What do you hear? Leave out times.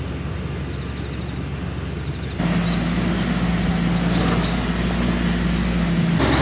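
Diesel engine of a small tracked Iseki rice combine harvester running steadily as the machine is driven along.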